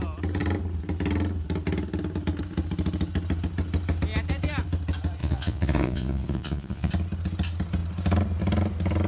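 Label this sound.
motorcycle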